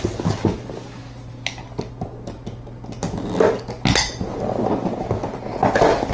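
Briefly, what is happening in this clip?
Hands opening a cardboard box of autographed baseballs and pulling the ball out of its foil-lined plastic pouch.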